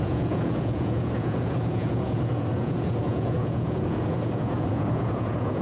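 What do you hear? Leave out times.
Steady running noise inside an MTR East Rail MLR (Metro-Cammell) electric multiple unit at speed: a continuous low traction-motor hum over wheel-on-rail rumble.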